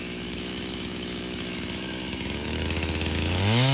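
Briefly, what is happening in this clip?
Stihl MS 362 C 59 cc two-stroke chainsaw revving and cutting through old boards, its engine note rising and sagging as the chain loads up in the wood.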